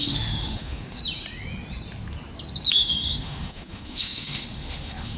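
Small birds chirping: several short, high calls, some sliding down in pitch, with scattered clicks and rustling.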